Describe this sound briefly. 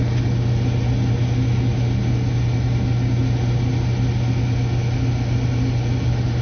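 Steady low hum of a running machine: a constant drone that does not change.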